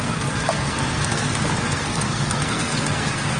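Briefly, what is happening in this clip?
Steady low mechanical hum.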